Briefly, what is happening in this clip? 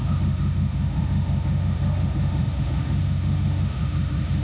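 LS3 V8 in a 2009 Chevrolet Colorado idling loudly and steadily, a deep, pulsing engine note with a faint whine above it.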